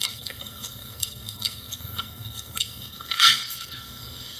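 Light metallic clicks and taps of a screwdriver and small parts against a tape recorder's sheet-metal chassis as a new speaker is fastened in, with one sharper, louder click about three seconds in.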